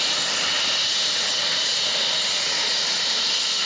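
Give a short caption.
Panavia Tornado's twin RB199 turbofan engines at taxi power.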